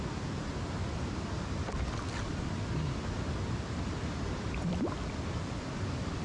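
Steady outdoor rushing noise, with a sharp click about two seconds in and a short rising squeak just before five seconds.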